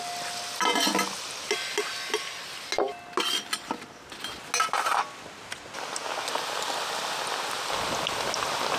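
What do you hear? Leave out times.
A steel slotted spoon clinks repeatedly against a steel plate and wok, a run of sharp metallic clinks with a short ring, as fried koftas are lifted out of the oil.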